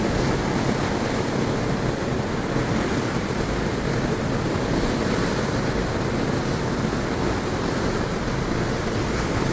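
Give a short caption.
Rough ocean surf breaking and washing up the beach.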